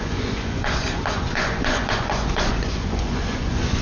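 Chalk writing on a blackboard: a quick run of short, sharp taps and scratches, about three a second, for a couple of seconds from about a second in.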